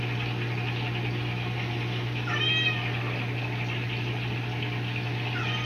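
Steady low hum of aquarium pumps and filters, with one short pitched call, rising then falling, about two and a half seconds in.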